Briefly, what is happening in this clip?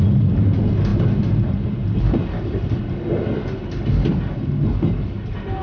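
Train running along snowy track, heard from the driver's cab: a steady low hum and rumble with scattered clicks from the rails.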